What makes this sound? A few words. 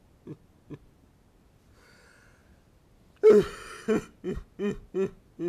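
human voice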